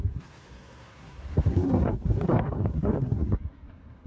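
Wind buffeting the microphone in irregular gusts through the second half, over footsteps on a concrete walkway; the sound cuts off abruptly shortly before the end.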